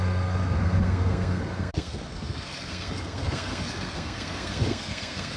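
Rice combine harvester's engine running with a steady low drone. About two seconds in, the sound cuts abruptly to a fainter engine hum, with wind on the microphone.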